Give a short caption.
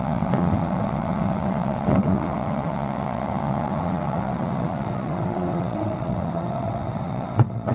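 Liebherr 926 crawler excavator's diesel engine running under load with a steady hydraulic whine whose pitch wavers slightly as the boom and bucket move.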